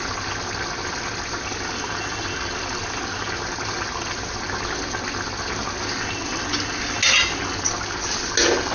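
Chicken curry simmering in a pan, bubbling faintly and steadily as its watery gravy cooks down. Near the end a steel ladle clatters against the pan twice as it goes in to stir.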